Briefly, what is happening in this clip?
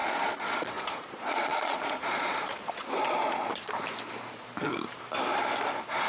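A person breathing hard close to the microphone.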